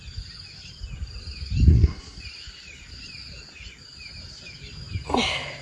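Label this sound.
insect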